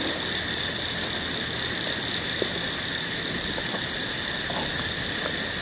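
Crickets calling in a steady night chorus.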